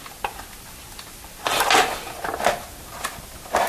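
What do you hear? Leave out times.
Plastic electrical switchboard being handled and straightened on a concrete floor: a scatter of light knocks, clicks and scrapes.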